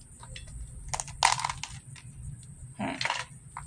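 Cooked blue crab shell cracking and snapping as it is pulled apart by hand: a few sharp cracks about a second in and a short crunching crackle near the end.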